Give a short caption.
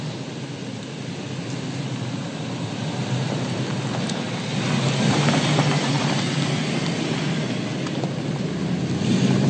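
Toyota Land Cruiser's engine revving as it drives a dirt trail, over a steady noise of tyres on loose ground.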